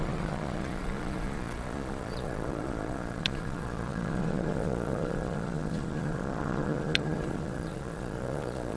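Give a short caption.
Agusta-Bell AB 212 helicopter's twin turboshaft engines and two-blade main rotor droning steadily as it flies away, slowly growing fainter. A few faint sharp ticks are heard over it.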